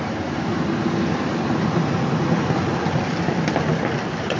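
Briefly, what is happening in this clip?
A procession of touring motorcycles passing one after another, their engines running steadily.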